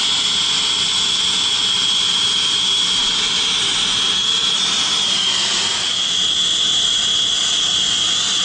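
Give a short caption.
Air-acetylene brazing torch burning: a loud, steady rushing hiss with a high whistling tone in it. The flame is heating a refrigeration filter drier's brazed copper joints to unsweat them.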